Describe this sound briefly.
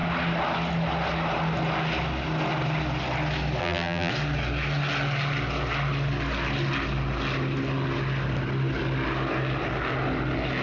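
Avro Lancaster's four Rolls-Royce Merlin V12 piston engines running in a steady, even drone as the bomber passes overhead.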